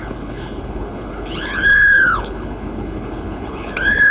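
Young kitten meowing: two high, thin meows, about two seconds in and near the end, each rising then falling in pitch, with the end of a meow at the very start.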